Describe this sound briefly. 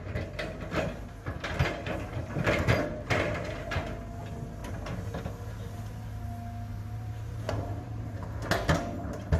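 Cat 320 hydraulic excavator's diesel engine running steadily while its bucket digs into rocky soil, with irregular knocks and scrapes of stones against the steel bucket.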